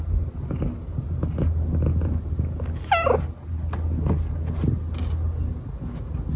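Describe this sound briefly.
Snow Lynx Bengal cat purring softly while being petted.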